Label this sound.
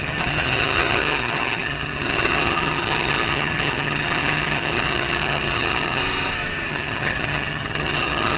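motorcycle engine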